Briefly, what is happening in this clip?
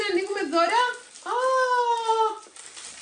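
A large dog whining in long, drawn-out cries: a first one that slowly falls in pitch.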